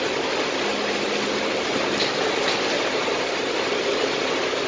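Tajima multi-needle embroidery machine running, its needle stitching through backpack fabric with a steady, dense mechanical clatter.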